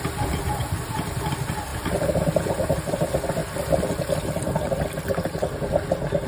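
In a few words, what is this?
boiling stew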